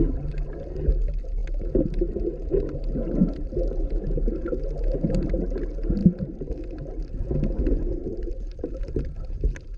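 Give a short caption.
Muffled underwater water noise from a camera carried by a swimming diver: continuous churning and gurgling of moving water, mostly low-pitched, over a steady low hum.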